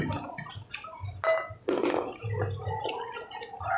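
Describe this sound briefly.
Close-miked eating sounds from two people eating chicken and rice by hand: wet chewing, lip smacks and small clicks.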